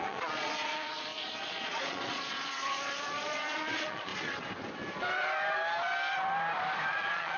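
High-revving engines of open-wheel racing cars, including a former Formula One car, accelerating hard. Their pitch climbs and drops back at each upshift. A second car comes in louder about four and a half seconds in and shifts up twice more.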